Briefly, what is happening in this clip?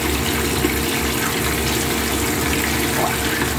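Hot oil sizzling and bubbling steadily around whole fish frying in a pan, with small scattered pops. A steady low hum runs underneath.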